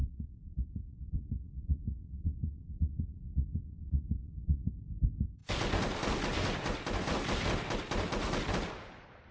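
Low, muffled thumping at about four beats a second. About five and a half seconds in, a loud, dense volley of rapid gunfire breaks out and then fades away near the end.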